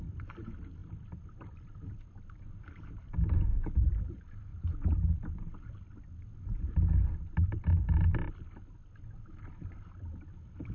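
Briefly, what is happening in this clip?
Water washing and lapping against a sea kayak's hull as it moves through light chop, with irregular low rumbling surges.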